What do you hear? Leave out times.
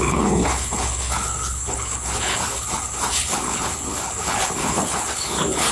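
Rottweiler puppy and its Rottweiler mother play-fighting over a cloth.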